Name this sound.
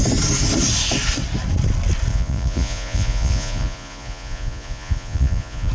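garden hose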